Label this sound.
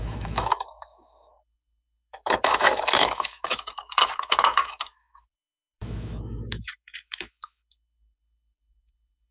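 plastic toy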